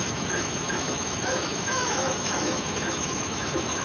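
Night insects trilling in one steady, unbroken high-pitched chorus, like crickets.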